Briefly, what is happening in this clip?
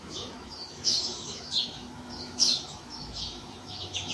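Dawn chorus of many small birds chirping continuously.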